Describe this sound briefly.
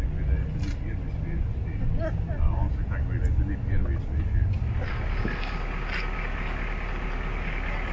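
Tour coach engine and road noise, a low uneven rumble as heard from inside the moving coach.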